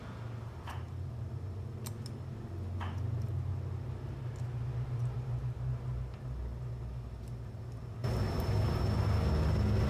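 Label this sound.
scissors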